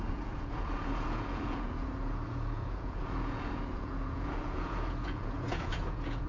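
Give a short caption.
Heavy farm machinery running steadily with a deep, constant hum, and a few sharp clicks and knocks now and then.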